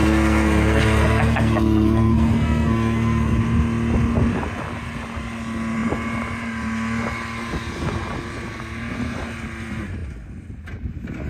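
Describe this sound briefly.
Turbocharged three-cylinder engine of a Can-Am Maverick X3 XRS side-by-side revving hard again and again, its pitch climbing, holding and dropping with each run, as 30-inch steel saw-blade wheels dig through dirt in 4x4 diff lock.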